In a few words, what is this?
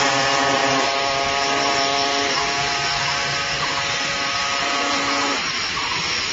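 wasp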